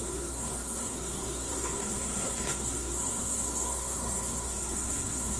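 Steady mechanical hum with a constant high hiss, a few faint clicks about two seconds in, and the hiss dropping slightly near the end.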